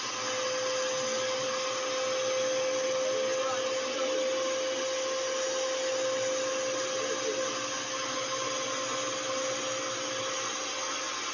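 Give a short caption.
Electric high-pressure washer running: a loud, steady motor-and-pump whine.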